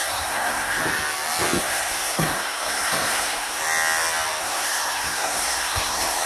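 Electric pet clippers buzzing steadily as they shave through a Maine Coon's long coat, the hum swelling slightly as the blade pushes through the fur.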